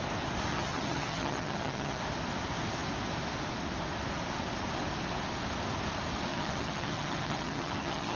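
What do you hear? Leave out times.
Muddy high water rushing turbulently through an irrigation canal's sluice gates and down the channel, a loud, steady rush of water.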